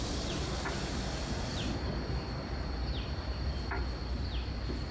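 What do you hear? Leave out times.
A shrill, steady insect chorus.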